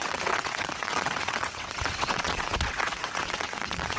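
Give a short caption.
Steady rain falling and pattering on surfaces, with occasional low rumbles.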